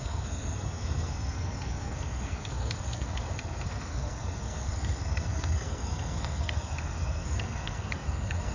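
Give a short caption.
Aerosol spray-paint can spraying a base coat onto a plastic kayak.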